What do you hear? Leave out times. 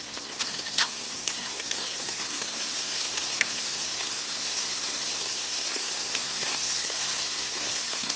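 A wooden spoon stirring and scraping food in a metal frying pan, with scattered small clicks and knocks, over a steady hiss.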